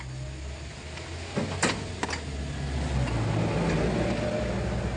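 Scania V8 diesel truck engine being started, a low rumble that grows louder, with a few sharp clicks about two seconds in. The engine is hard to start and has had air bled from its fuel system.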